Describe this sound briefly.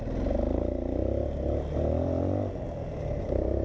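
Dirt bike engine running under way on a sandy trail.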